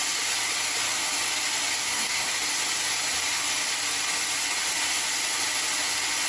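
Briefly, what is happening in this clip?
Homemade band sawmill running steadily, its band blade sawing through a waterlogged, rotting wadang log.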